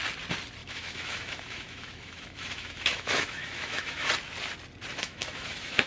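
Tissue paper crinkling and rustling as a wrapped package is pulled open by hand, with sharper crackles about three and four seconds in.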